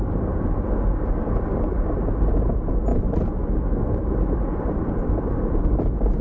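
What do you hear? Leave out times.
A car driving: a steady, loud low rumble with occasional faint clicks or knocks.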